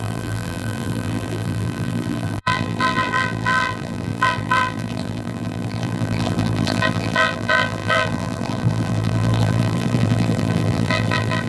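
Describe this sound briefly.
Short toots of a mini amusement-park train's horn, sounded in several bursts of two to four quick blasts as the train passes. Voices and general crowd noise continue underneath.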